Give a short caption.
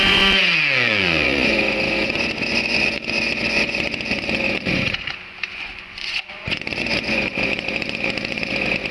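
Kioritz (Echo) 26cc two-stroke brush-cutter engine running at high revs with a steady whine.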